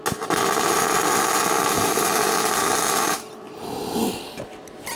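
Electric arc welding on the steel seat frame: a steady crackling weld of about three seconds, then a shorter, weaker burst. Near the end there is a short pitched call that bends up and down.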